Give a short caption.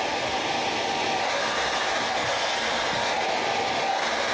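Hand-held hair dryer running steadily on its hot setting, its nozzle held at the opening of a sneaker to dry the inside after wet cleaning.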